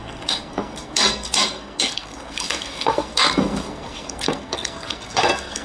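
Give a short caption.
Metal spoon and fork clinking and scraping against a plate as rice is scooped up, in short irregular clicks.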